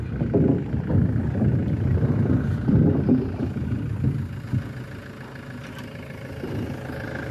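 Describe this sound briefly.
A box van's engine running at low speed as it drives onto a wooden plank deck.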